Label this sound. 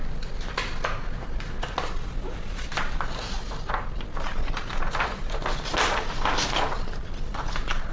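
paper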